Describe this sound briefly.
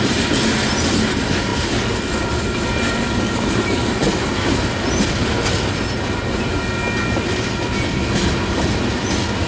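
Loaded coal hopper cars of a long freight train rolling past: a steady rumble and clatter of wheels over rail joints. A thin, high wheel squeal comes and goes on top of it.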